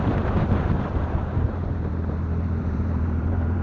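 Wind buffeting the microphone on a motorboat running at speed, giving way about two seconds in to the boat's engine droning with a steady low hum.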